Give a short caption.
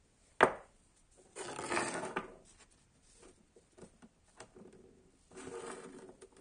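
Steel bars cut from a mosaic damascus billet being handled on a hard work surface: sharp metal clinks as they are set down or knocked together, and three longer scraping passes as a bar is slid and rubbed by hand.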